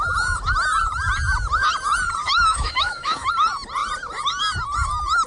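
A litter of young puppies whining and squeaking together: many short, high, rise-and-fall cries overlapping, several a second, without a break.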